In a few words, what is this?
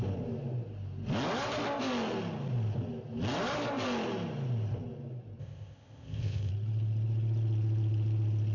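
car engine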